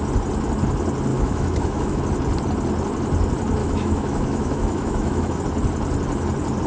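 Steady background noise, a low hum with hiss over it, unchanging throughout.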